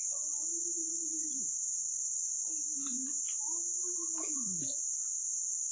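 Steady, high-pitched chorus of insects such as crickets or cicadas, with a few faint, low, falling tonal calls underneath.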